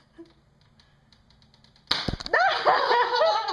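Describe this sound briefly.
A baby cooing briefly.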